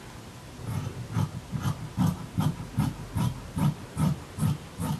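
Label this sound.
scissors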